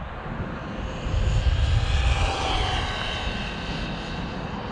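Brushless electric motor and drivetrain of an Arrma Vorteks 3S RC stadium truck at speed on a 2S battery: a high whine that swells about halfway through and then fades. Strong wind buffets the microphone with a low rumble.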